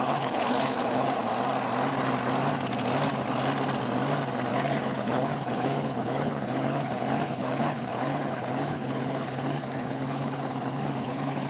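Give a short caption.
Supercharged dragster engine idling.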